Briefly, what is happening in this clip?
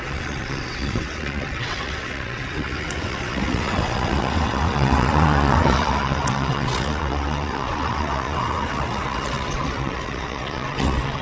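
Road traffic on a nearby street.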